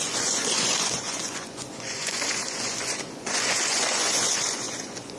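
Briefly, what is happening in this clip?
Plastic-backed adult diaper crinkling and rustling as hands handle and unfold it, coming and going in uneven stretches with a few sharp crackles.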